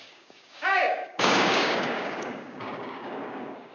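Film soundtrack played over a hall's speakers: a brief shout about a second in, then a loud gunshot that dies away over a couple of seconds.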